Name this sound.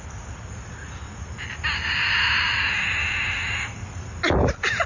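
insect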